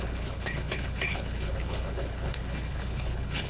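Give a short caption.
Liquid poured from a small pan into a hot frying pan over a wood fire and stirred with a wooden spatula scraping the pan, with scattered sharp crackles throughout.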